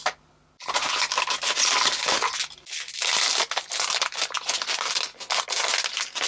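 Foil blind-box bag crinkling and tearing as it is pulled open by hand: a few light taps first, then a dense run of irregular crackles from about half a second in, dying away near the end.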